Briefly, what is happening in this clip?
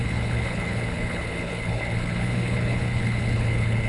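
Small motor scooter engine running while riding along a road, a steady drone whose pitch climbs a little as it speeds up.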